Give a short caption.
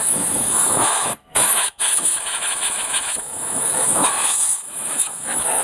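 Compressed air hissing steadily from a nozzle, blowing dust out of an open desktop computer case.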